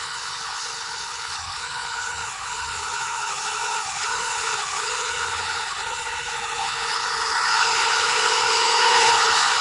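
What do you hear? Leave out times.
Small propeller motors of a remote-control flying toy motorbike whining steadily in flight.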